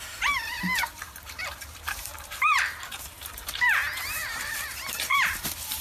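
Newborn Shih Tzu puppies crying: a string of short, high-pitched squeals that rise and fall, coming about once a second.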